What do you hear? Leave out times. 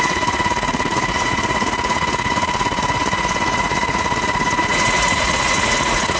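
Coast Guard helicopter in flight: a loud, steady engine and rotor noise with a high, even whine.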